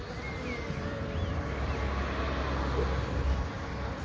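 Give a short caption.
Honeybees buzzing at a wooden hive entrance: several wingbeat hums overlap, wavering and sliding in pitch as individual bees come and go, over a steady low rumble.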